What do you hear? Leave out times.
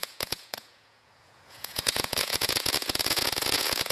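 Black Cat Fountastic ground fountain firework burning, its crackling stars giving dense, rapid crackles.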